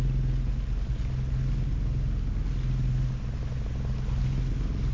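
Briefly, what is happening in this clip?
A tour boat's engine runs with a loud, steady low rumble, heard from the bow deck.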